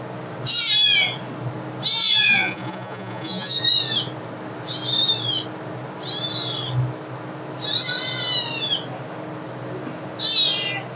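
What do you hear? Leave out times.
A hungry kitten meowing over and over.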